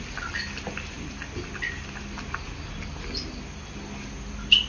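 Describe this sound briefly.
Spatula stirring thick milky payasam in a non-stick pan, giving faint sloshing and light scraping clicks.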